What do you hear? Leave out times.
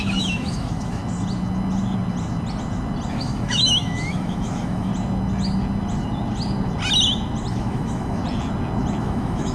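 Bird calls.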